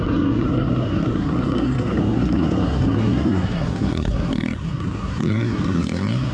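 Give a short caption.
Off-road dirt bike engine heard on board, running continuously and swelling and easing in pitch and level as the throttle is worked.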